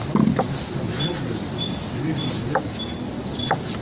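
Kitchen knife slicing boiled sausage and knocking on a wooden cutting board: a few sharp taps at uneven intervals, the loudest just under half a second in. Small birds chirp faintly in the background.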